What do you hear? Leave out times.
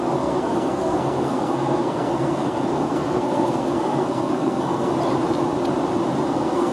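Steady in-flight cabin noise of a Boeing 737-800 with CFM56-7B engines: the even rush of airflow over the fuselage and the engines' drone.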